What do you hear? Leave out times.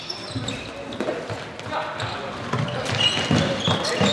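Indoor floorball game: players calling out, sticks knocking the ball and short high squeaks on the hall floor.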